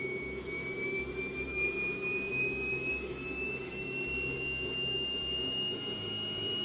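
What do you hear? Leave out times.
Homemade electric jet engine running after ignition.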